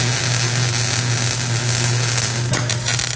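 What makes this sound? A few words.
welder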